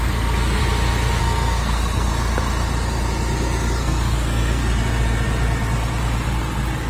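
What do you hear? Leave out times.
2000 Porsche 911 Carrera 4's water-cooled 3.4-litre flat-six idling steadily soon after a cold start, with no ticking or knocking.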